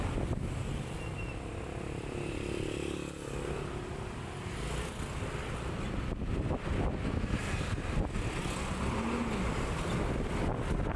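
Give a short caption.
Wind rushing over the microphone and road and traffic noise while riding a Yamaha NMAX scooter, with the scooter's engine running underneath.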